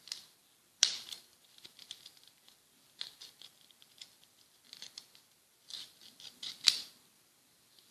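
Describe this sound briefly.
Plastic packaging being torn off a plastic candy cup: a printed plastic sleeve and a plastic tear strip pulled from around the lid, with small crinkles and scratches and three loud sharp crackles spread through.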